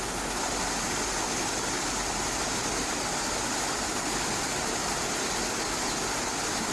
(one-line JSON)
{"title": "金山區三界里, New Taipei City - The sound of water streams", "date": "2012-07-11 07:26:00", "description": "The sound of water streams, At the bridge, Cicadas cry\nZoom H4n+Rode NT4(soundmap 20120711-17)", "latitude": "25.23", "longitude": "121.62", "altitude": "37", "timezone": "Asia/Taipei"}